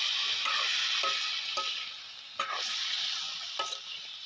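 Meat, onions and spices sizzling in a metal wok while a metal spoon stirs them, clinking and scraping against the pan again and again. The sizzle eases a little about halfway through.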